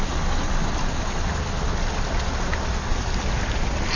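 Small waves lapping and fizzing against concrete blocks at the water's edge, with wind rumbling on the microphone. About four seconds in there is a short scratchy rasp.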